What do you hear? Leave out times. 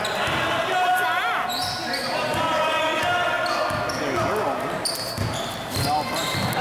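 Basketball being dribbled and bounced on a hardwood gym floor during a game, with repeated sharp bounces. Players and spectators are shouting and talking over it, but no words are clear.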